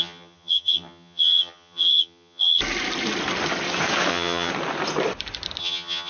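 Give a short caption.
Crickets chirping.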